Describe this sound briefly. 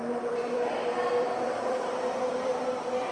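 Waltzer-type spinning barrel ride running: a steady rolling rumble of the cars on the tilted platform, with a constant hum underneath.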